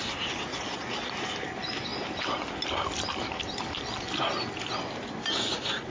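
People eating hotpot: close chewing and slurping, with a handful of scattered light clicks and taps.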